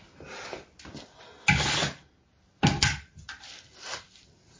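Footsteps scuffing through dry grass, then split pieces of pine lighter wood (resin-rich heartwood) put down with a sharp clatter about halfway through and a heavier wooden knock a second later.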